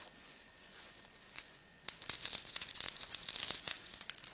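Pancakes frying in butter in an electric frying pan, sizzling and crackling with dense irregular pops that start about two seconds in and die down near the end.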